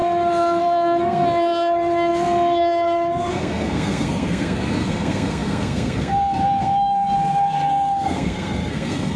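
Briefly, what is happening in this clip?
Electric freight locomotive's horn.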